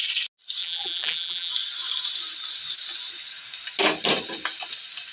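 Hot oil sizzling steadily in a frying pan as sliced ginger and green and red chillies fry for a tadka. The sizzle drops quieter after a brief break about half a second in, with a few light knocks around one second and four seconds in.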